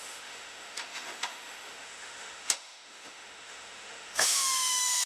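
A few light metal clicks, then a pneumatic ratchet runs for about a second with a loud hiss of air and stops suddenly, turning out one of the 16 mm bolts that join the transmission bell housing to the engine.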